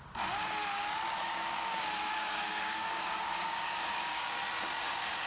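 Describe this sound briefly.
An engine running steadily with a high whine over a broad mechanical noise.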